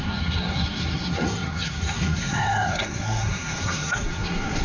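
A cat meowing once, a short call that falls in pitch, over a steady low hum.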